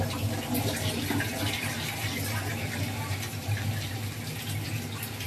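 Water bubbling in a cooking pot, with scattered small pops over a low steady hum.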